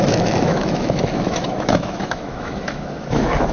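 Skateboard wheels rolling on rough concrete, with one sharp clack a little over one and a half seconds in. The rolling fades briefly and starts again about three seconds in.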